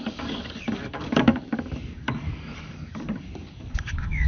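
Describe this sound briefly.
Scattered clicks and knocks of fishing gear being handled on a pontoon boat.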